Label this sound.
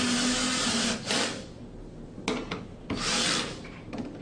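cordless drill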